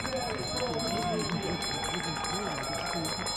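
Indistinct voices talking in the background, quieter than the commentary, over outdoor noise with a few faint steady high tones and scattered light clicks.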